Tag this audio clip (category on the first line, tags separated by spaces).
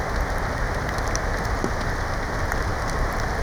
Soundscapes > Nature
meadow natural-soundscape phenological-recording soundscape